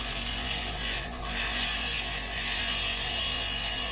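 Power grinder's abrasive wheel grinding down the threads of a steel wood screw, a steady harsh hiss over the motor's hum that breaks off for a moment about a second in. The screw is being ground into a thread-cutting tap.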